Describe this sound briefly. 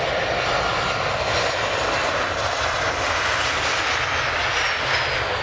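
Twin-engine jet airliner on final approach to land with its gear down.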